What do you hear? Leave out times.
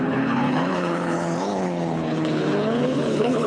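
Nissan S-chassis drift cars running in tandem, their engines revving up and down again and again as they slide, with tyre squeal.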